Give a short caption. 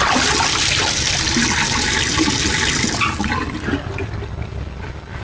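Tap water running into a bathroom sink.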